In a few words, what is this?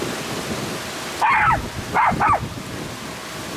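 dog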